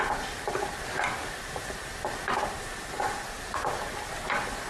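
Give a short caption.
Wooden spoon stirring melting chocolate and butter in a small saucepan, knocking against the pan's sides and bottom in scattered, irregular light clicks.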